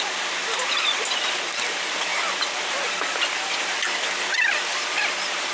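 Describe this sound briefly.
Milk squirting from a cow's teats into a steel pail during hand milking, with a few short bird chirps.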